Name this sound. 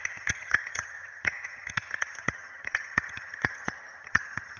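clicks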